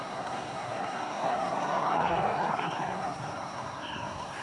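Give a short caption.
A bird chirping: a quick run of short rising chirps.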